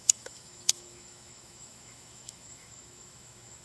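Crickets chirring steadily in a high, thin tone, with two sharp clicks within the first second from a lighter being struck at a Roman candle's fuse.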